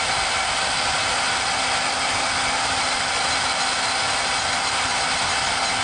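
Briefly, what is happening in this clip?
Portable band saw running steadily with a motor whine while cutting small pieces of clear plastic.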